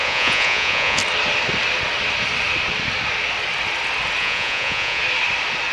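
Jet airliner engines running steadily at low taxiing power: a continuous rush with a steady whine on top.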